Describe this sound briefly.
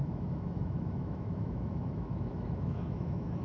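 Steady cabin noise of a jet airliner in flight.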